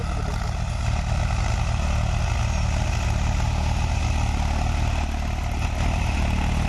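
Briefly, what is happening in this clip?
Diesel farm tractor engine running steadily while pulling a plough.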